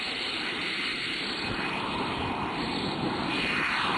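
Turbine engine of a radio-controlled A-10 model jet running at high power on its takeoff run and climb-out: a steady high whine over a rushing jet noise, growing louder about three and a half seconds in.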